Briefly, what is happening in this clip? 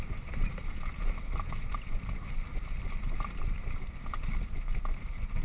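Mountain bike riding over a bumpy dirt and grass trail, heard from a camera on the handlebars: a steady low rumble of tyres on the ground and wind on the microphone, with the bike knocking over bumps now and then.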